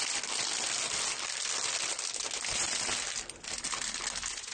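Thin clear plastic bags crinkling as a bundle of small zip-lock bags of diamond-painting drills is pulled apart and sorted by hand. The crinkling is busiest over the first three seconds and thins out near the end.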